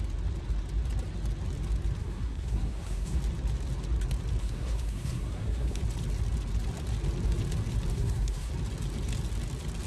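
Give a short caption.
Steady low rumble of a car driving on a wet freeway, heard from inside the cabin: tyre and road noise with the engine underneath.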